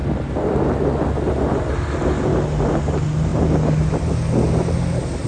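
Diesel engine of a Mitsubishi Fuso tank truck driving past close by, growing louder in the middle and easing off near the end, with wind buffeting the microphone.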